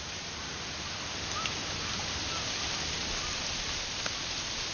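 Steady hiss with a thin, faint high whine and a couple of faint clicks, no voice: the background noise of an old archival film soundtrack.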